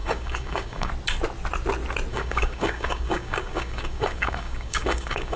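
Close-miked chewing of a mouthful of pork kimchi stew, with a steady run of short, wet, sharp mouth clicks, a few of them louder.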